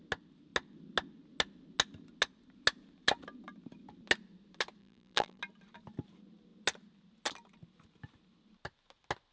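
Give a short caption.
Bushcraft knife being batoned through small sticks of wood.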